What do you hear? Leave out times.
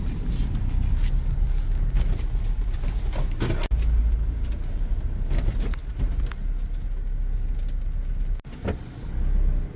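Steady low rumble of a moving vehicle, with a few brief knocks.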